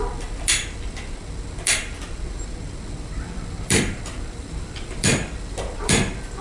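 Firewood crackling in a wood cook stove's firebox: five sharp pops at irregular intervals.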